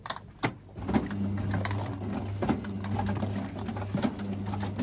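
A few clicks, then about a second in a Zummo automatic orange juicer starts up: a steady motor hum with a knock a little under once a second as it cuts and squeezes the oranges.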